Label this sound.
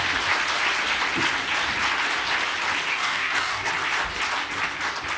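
audience applause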